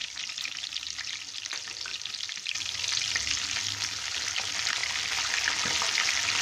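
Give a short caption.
Hot oil sizzling as a tarka of garlic, whole red chillies, cumin and curry leaves fries, stirred with a spatula.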